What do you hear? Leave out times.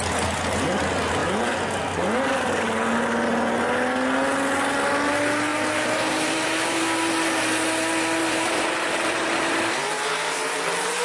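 Drag-race car engines running loud at the starting line.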